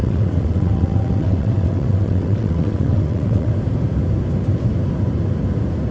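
Small propeller plane's engine and propeller droning steadily, heard on board in flight.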